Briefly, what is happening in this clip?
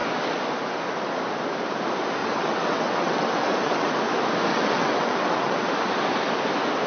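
Distant ocean surf breaking on rocks below a cliff.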